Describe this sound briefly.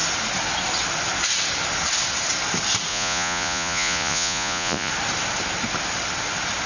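Steady running noise of shrink-wrap packaging machinery on a factory floor, with a faint steady tone and scattered clicks and knocks.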